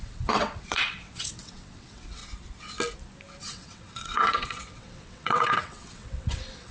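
Short pieces of pallet wood set down one by one on a hard surface: several sharp wooden knocks and clatters, the loudest about four seconds in.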